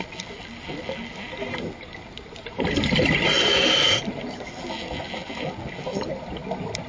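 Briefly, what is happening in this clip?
Scuba diver breathing underwater through an open-circuit regulator.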